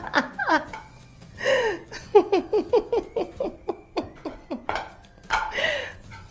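A metal spatula clinking and scraping against a wok as cooked chicken wings are scooped out. A woman's voice runs over it in quick, short falling notes, like giggling or playful vocalizing.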